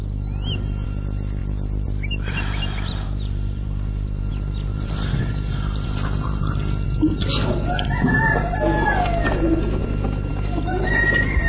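Chickens clucking in the background, with a rooster crowing near the end.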